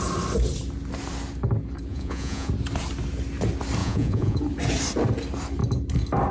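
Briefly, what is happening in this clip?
Puppies play-biting and mouthing each other: scattered sharp clicks and taps of teeth, with a collar tag jingling.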